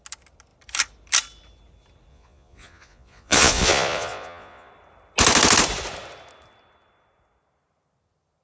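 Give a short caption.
Bushmaster ACR rifle being bump-fired.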